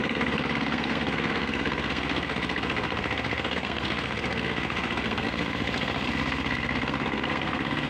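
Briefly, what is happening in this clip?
Small boat's engine running steadily under way, with water rushing past the hull.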